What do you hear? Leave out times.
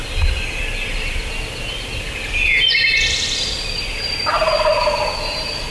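A wild turkey gobbler gobbling again and again, several times, with other birds calling around it.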